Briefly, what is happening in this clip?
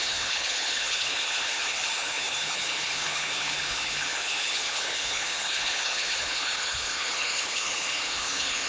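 Corded electric rotary polisher running with a steady whine while buffing a hazy plastic headlight lens after wet-and-dry sanding.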